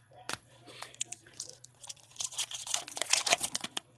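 A foil pack of trading cards being torn open by hand: crinkling and tearing that starts about one and a half seconds in and is loudest near the end.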